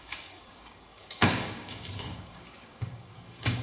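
Clicks and knocks of plastic and sheet-metal parts as a DVD player's disc-loader mechanism is handled inside its opened chassis. The loudest knock comes about one and a half seconds in, and another strong one near the end.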